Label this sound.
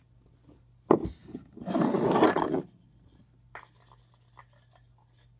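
wooden stick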